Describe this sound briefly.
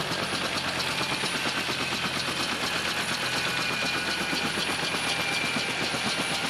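Bell 204B helicopter winding down on the ground after shutdown: a steady turbine whine of several tones that drift slowly lower, over a constant rush.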